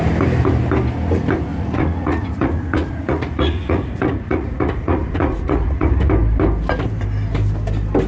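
Butcher's cleaver chopping mutton on a wooden log chopping block: a quick, even run of chops, about three a second.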